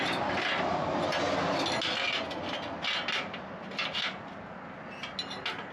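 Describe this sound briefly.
Hand tools clinking, tapping and scraping on metal parts: a string of sharp knocks and clicks at irregular intervals.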